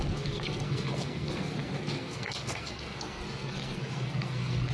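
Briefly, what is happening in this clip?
A dog eating wet fruit pieces from a stainless steel bowl.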